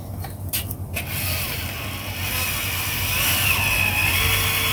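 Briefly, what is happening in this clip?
A few sharp clicks.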